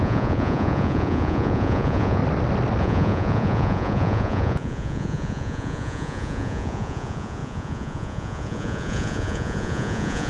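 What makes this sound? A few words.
scooter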